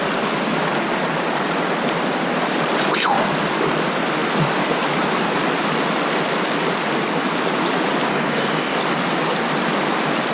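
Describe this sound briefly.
Fast-flowing mountain river rushing steadily over rocks, an even water noise.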